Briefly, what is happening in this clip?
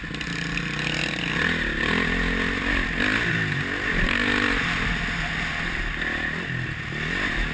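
Honda CRF450R's single-cylinder four-stroke engine revving up and down with the throttle as the motocross bike is ridden over a dirt track, heard from a helmet camera with heavy wind rumble.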